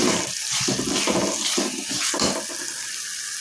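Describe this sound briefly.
Steel spoon stirring and scraping peanuts frying in a spiced oil seasoning in a pan: quick irregular scrapes over a steady sizzle.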